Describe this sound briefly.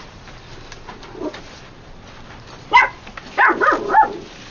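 Puppies yipping and barking in short, sharp, high-pitched yaps, singly and in quick bunches of two or three.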